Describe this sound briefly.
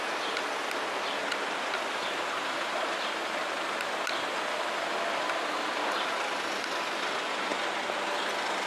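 Steady outdoor background hiss with a few sharp clicks.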